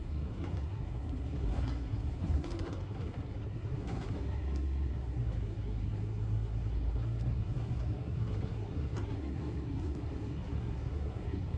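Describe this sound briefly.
Interior of a moving single-deck bus: the diesel engine and road rumble run steadily, swelling in loudness a few times as the bus pulls away and accelerates, with a few short rattles and clicks from the cabin.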